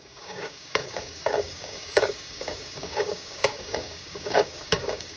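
Diced onion frying in a hot metal pan: a steady sizzle builds about half a second in, while a metal slotted spoon stirs and scrapes it across the pan bottom in repeated strokes, roughly two a second.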